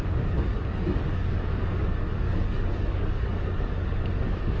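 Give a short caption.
Commuter rail passenger coach running along the track, heard from inside the car: a steady low rumble of wheels on rail with a few faint knocks.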